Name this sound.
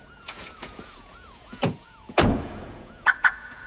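police siren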